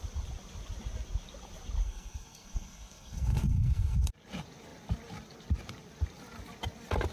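A faint, steady, high insect buzz with scattered rustles and knocks of a person moving about and handling loose soil and bamboo; a louder low rumbling rustle about three and a half seconds in cuts off suddenly.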